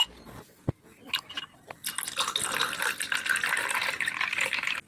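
Rose milk poured into a glass tumbler, a splashing fill that starts about two seconds in and runs about three seconds before cutting off suddenly. A few short clicks come before it.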